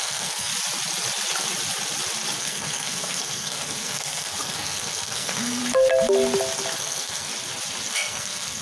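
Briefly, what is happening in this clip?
Potato vadas coated in water chestnut flour batter, deep-frying in hot oil with a steady sizzle.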